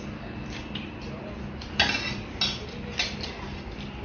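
Steel ladle and spoons clinking against steel bowls and plates: a few separate clinks with a short ring, the loudest about two seconds in.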